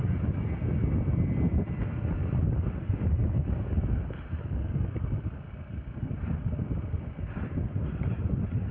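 Wind buffeting the microphone on a moving Hero XPulse 200 4V motorcycle: a heavy, gusting low rumble with the bike's single-cylinder engine running under it.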